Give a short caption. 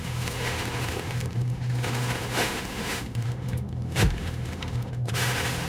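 Clear plastic wrapping in a car's glove box crinkling as it is handled, in several stretches.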